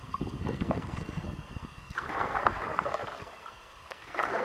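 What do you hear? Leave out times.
Kayak paddle blades dipping and pulling through river water.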